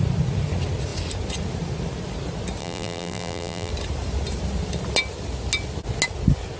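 Small metallic clicks and clinks of brake pad shims being pushed into a disc brake caliper bracket by hand, with three sharper clicks in the second half.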